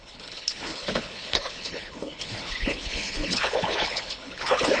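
Water splashing and sloshing, with scattered irregular small clicks and ticks.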